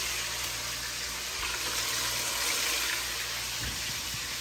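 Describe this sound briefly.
Hot oil with caramelized sugar sizzling in a pot, the browning stage of Belizean brown stew chicken.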